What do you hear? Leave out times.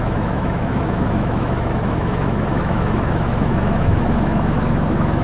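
Motorboat engine running steadily, a low rumble.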